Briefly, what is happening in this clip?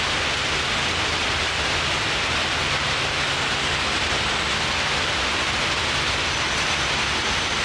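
Steady, even rushing noise with a faint low hum beneath it; no distinct knocks, clanks or voices stand out.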